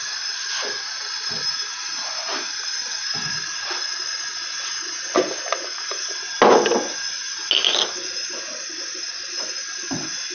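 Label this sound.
water tap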